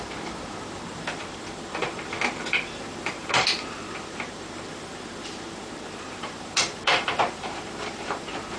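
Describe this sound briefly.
T10 Torx screwdriver working screws out of a Bang & Olufsen BeoSound Century's plastic casing: scattered light clicks and ticks. A few sharper plastic knocks come as parts are handled.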